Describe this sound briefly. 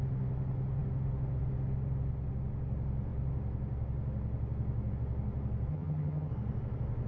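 Heavy truck's diesel engine droning steadily inside the cab at road speed.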